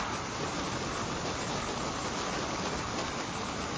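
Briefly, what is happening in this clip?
Wind rushing over the microphone on a Honda CBR125 motorcycle riding at speed, with its single-cylinder engine running underneath.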